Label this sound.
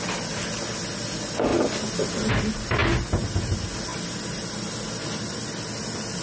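eating utensils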